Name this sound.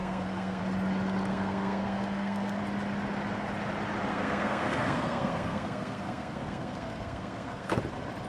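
truck engine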